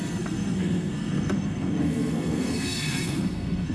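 Open-top freight cars of a CSX maintenance-of-way train rolling past: a steady low rumble of steel wheels on rail. A single sharp click comes about one and a half seconds in, and a faint high wheel squeal rises near the end.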